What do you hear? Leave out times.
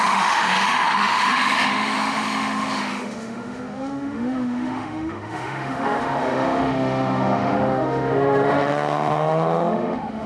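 Drift cars sliding past on a track, engines revving up and down through the slides, with repeated bursts of tyre squeal.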